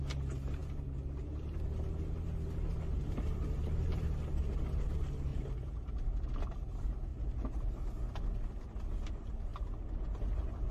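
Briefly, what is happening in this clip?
Toyota FJ Cruiser's V6 engine and drivetrain heard from inside the cabin.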